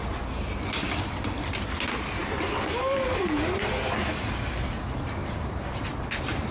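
Small wooden folding chair knocking and scraping on a stone floor as a toddler pushes it, a few separate knocks spread through, with a short rising-and-falling child's vocal sound near the middle, over a steady low hum.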